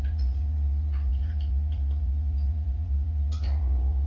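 Scattered small metallic clicks and taps as the parts of a Warn manual locking hub are turned and fitted together by hand, one a little sharper about three and a half seconds in, over a steady low hum.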